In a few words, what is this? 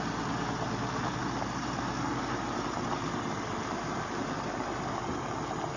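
truck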